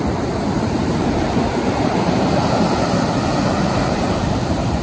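Surf breaking and washing up a sandy beach at high tide, a steady rush of noise.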